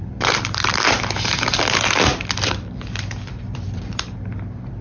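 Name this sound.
paper bag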